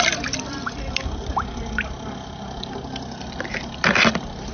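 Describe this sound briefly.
Water sloshing and trickling as small toy cars are dropped into a pool of water.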